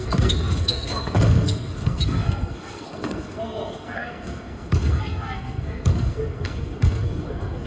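Dodgeballs thrown in play, making about five sharp thuds as they strike the court and the players. The two loudest come within the first second and a half. Players' shouts and calls come in between.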